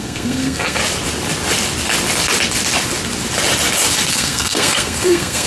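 Plastic wrapping and paper rustling and crinkling as items are handled, with a few sharper crackles, the loudest about four and a half seconds in.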